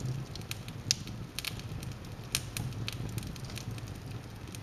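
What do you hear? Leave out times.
Wood logs burning in a fireplace, crackling with irregular sharp pops over a low steady rumble.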